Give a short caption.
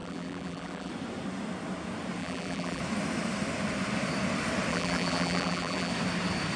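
Locomotive-hauled passenger train arriving and braking, its rumble growing louder as the locomotive and carriages roll past.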